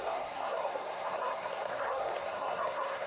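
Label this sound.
wild dog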